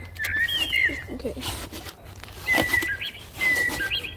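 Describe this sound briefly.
Recorded bird calls played from a phone through a small hidden speaker as a lure: short whistled chirps, some with quick up-and-down glides, repeated again and again with sharp clicks between them.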